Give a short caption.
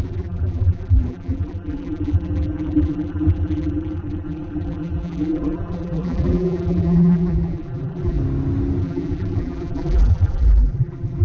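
A Dacia Logan race car's four-cylinder engine heard from inside the cabin, its pitch rising and falling as it accelerates, shifts and lifts off for corners, over loud road and tyre noise on a wet track.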